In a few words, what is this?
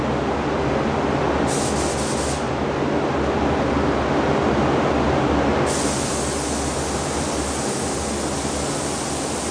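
spray gun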